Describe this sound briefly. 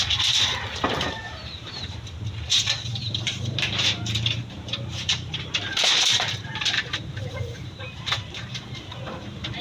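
Bamboo being split and stripped with a blade.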